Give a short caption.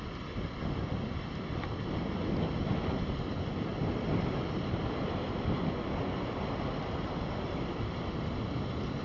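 Diesel engines of mobile cranes and site machinery running.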